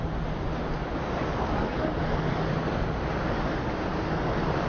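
Passenger ferry underway: a steady engine hum with a faint low drone, under wind buffeting the microphone and rushing water.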